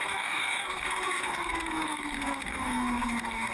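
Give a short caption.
Inline-four engine of a 2006 Yamaha YZF-R1 SP sportbike running hard on track, its pitch climbing and falling slowly several times as it accelerates and slows through corners. A steady rush of wind noise runs under it.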